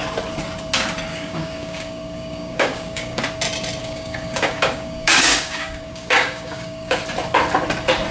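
Kitchen handling sounds: scattered clicks and knocks of a utensil against a metal cooking pot and things set down on the counter, with a short rush of noise about four and a half seconds in. A faint steady hum runs underneath.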